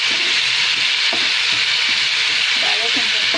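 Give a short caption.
Ginger-garlic paste frying in hot oil in a pan: a steady sizzle, with a spoon scraping as it is stirred through.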